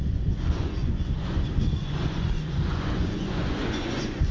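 Off-road competition truck's engine running, a loud, steady low rumble.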